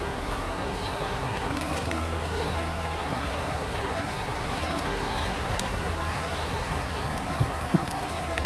Pierce Road, Milford, Auckland, New Zealand - waterfowl on Lake Pupuke
Recording made while standing on the shore of Lake Pupuke
13 October 2020, 08:42